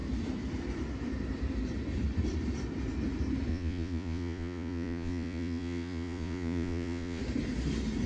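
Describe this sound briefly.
Freight cars of a mixed CSX freight train rolling past at close range: a steady rumble of steel wheels on the rails.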